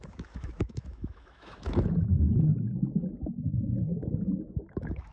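Water sloshing and gurgling right against the microphone, with scattered knocks and clicks, swelling into a loud churning rumble from about one and a half seconds in to near the end.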